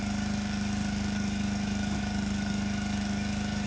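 Small youth ATV engine idling steadily with a fast, even putter.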